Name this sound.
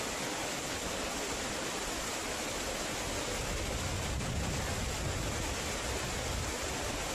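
river water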